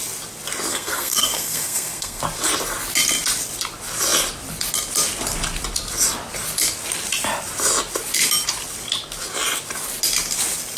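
Cooked clam shells clicking and clinking against one another as clams are picked out of a heaped bowl and eaten; irregular sharp clicks, about two a second.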